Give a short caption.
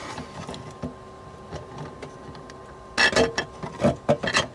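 Black plastic sink strainer parts and rubber gaskets being handled and fitted: scattered clicks, knocks and rubbing.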